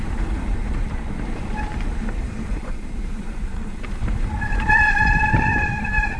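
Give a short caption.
Mountain bike rolling down a dirt trail.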